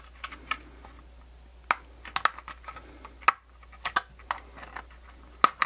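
Irregular light clicks and taps of a thin aluminium heat-spreader plate, an M.2 SSD and a clear plastic blister tray being handled and prised apart with a plastic pry tool.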